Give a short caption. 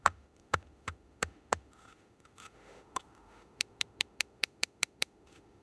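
Scattered small taps and a quick run of sharp ticks.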